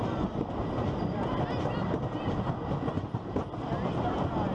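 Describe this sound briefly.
Blue Streak wooden roller coaster train rolling out of its station, its wheels rumbling and clattering along the track.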